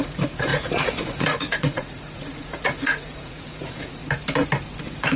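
Homemade mild-steel socket tool sliding down inside an air rifle's receiver tube, with irregular metal clicks and scrapes as it is worked into the square socket of the valve nut.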